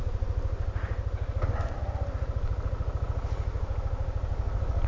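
Yamaha NMAX 155 scooter's single-cylinder engine running as it is ridden, a steady, rapidly pulsing low rumble heard up close.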